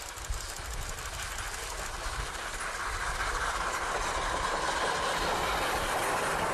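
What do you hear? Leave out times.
Steam tank locomotive C11 227 approaching with a faint, even beat of exhaust chuffs.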